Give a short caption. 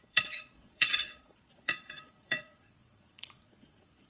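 Metal spoon clinking and scraping on a ceramic plate while scooping rice.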